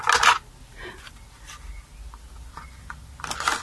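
A small paper gift box being handled and set down on a craft board: a short rustling scrape about a third of a second in, then faint light taps and a softer rustle near the end.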